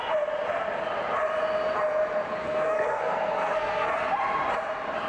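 A dog whining in one long, high, steady whine that shifts slightly in pitch and stops about four and a half seconds in.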